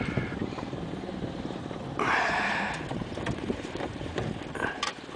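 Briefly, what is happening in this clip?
Steady rumble of wind and lake water around a small aluminium boat.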